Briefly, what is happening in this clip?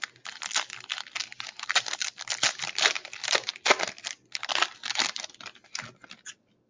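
Foil trading-card pack torn open and its wrapper crinkled.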